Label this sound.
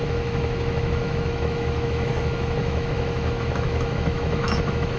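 lathe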